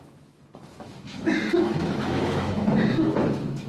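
A chair being dragged and scraped across a wooden stage floor, with a couple of sharp knocks as it is handled and set down.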